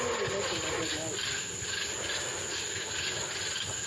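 Crickets chirping faintly at night in a steady rhythm, about two chirps a second. Low murmured voices can be heard during the first second or so.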